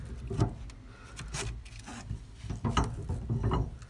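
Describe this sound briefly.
Hands working a strap around a Hi-Lift jack's handle: rubbing of the strap with scattered clicks and knocks of the jack's metal parts as the strap is cinched to hold the handle tighter.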